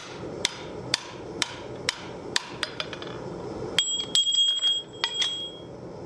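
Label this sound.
hammer on anvil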